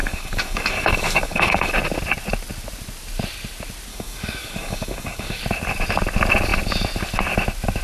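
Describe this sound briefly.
A person crawling over rough lava rock: scuffing and scraping with scattered knocks and clatters of small stones, and breathing.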